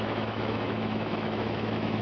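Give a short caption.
Jet boat engine running steadily under the rush of churning whitewater and wind.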